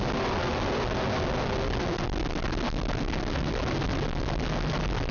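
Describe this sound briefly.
A loud, steady wall of harsh, distorted noise with a low rumble underneath: logo audio heavily processed with edit effects.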